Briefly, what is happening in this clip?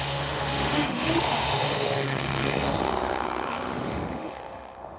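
The 7 hp engine of a motorized surfboard running at speed.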